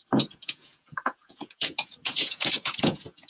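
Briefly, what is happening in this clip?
Thin clear plastic card sleeve crinkling and rustling in short irregular bursts as a trading card is slid into it. Light clicks and taps come from the card being handled and set in a stand.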